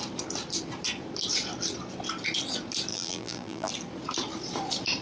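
Chewing and mouth sounds of people eating pizza and fried rice: a run of many irregular short clicks and smacks.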